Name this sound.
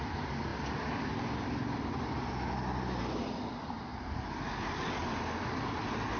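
car convoy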